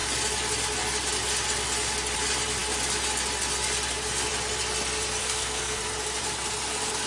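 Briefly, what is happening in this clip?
Koyue belt color sorter running: a steady mechanical hum with a constant tone under a dense hiss and rapid crackle of its air-jet ejectors firing and kernels pattering off the belt.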